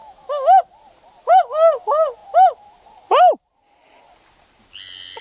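Hand-blown duck call sounding a run of sharp quacks in quick cadences of four or five, ending on one louder rising-and-falling note. This is calling to ducks sitting out on the water. A soft breathy hiss follows for about a second near the end.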